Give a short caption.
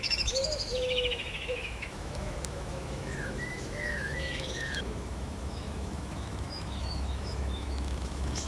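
Garden birdsong in the early morning.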